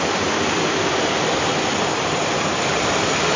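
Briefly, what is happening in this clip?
S-gauge model train running on the layout's track.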